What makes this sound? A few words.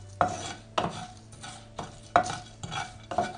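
spatula stirring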